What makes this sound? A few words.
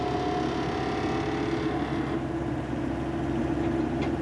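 excavator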